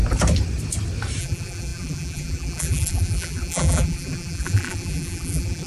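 Steady low rumble of wind on the microphone, with a few short knocks and clicks of fly-tying tools and materials being handled. The loudest knocks come at the start and about three and a half seconds in.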